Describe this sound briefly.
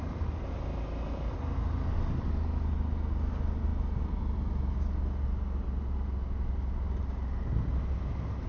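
Honda Africa Twin's parallel-twin engine running at a steady cruise, mixed with wind and road noise.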